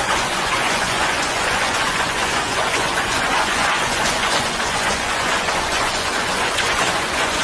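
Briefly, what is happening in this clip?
Steady rain falling: an even hiss with many scattered, louder drop hits.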